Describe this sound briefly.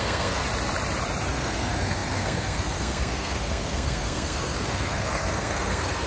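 Water-fountain jets spraying up and splashing down into a pond: a steady rush of falling water.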